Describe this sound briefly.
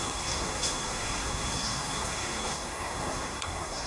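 Outdoor garden ambience.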